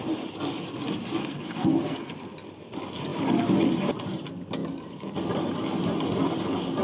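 Wire balloon whisk beating flour and water into batter in a stainless steel bowl: quick, rhythmic scraping strokes of the wires against the metal.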